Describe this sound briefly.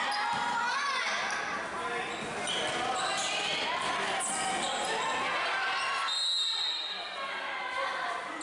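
A basketball being dribbled on a hardwood gym floor, with voices from the players and spectators echoing around the hall.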